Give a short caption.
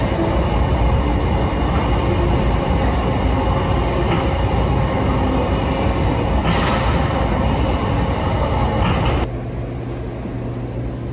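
Loud, steady gym noise while a seated weight machine is in use.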